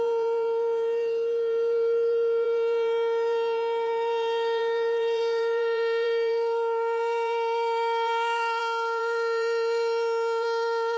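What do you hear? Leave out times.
American Signal T-128 rotating tornado siren sounding one steady, unwavering tone for its monthly test, at full speed. Its loudness swells and dips slowly as the horn turns toward and away from the listener.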